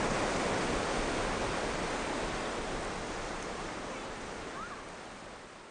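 Surf washing onto a beach, a steady rushing noise that fades away through the second half.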